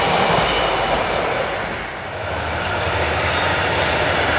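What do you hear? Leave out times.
Passing electric regional train with double-deck coaches: a steady rush of wheel-and-rail rolling noise.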